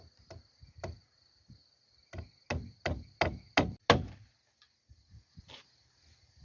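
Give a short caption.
Hammer driving nails into a timber frame.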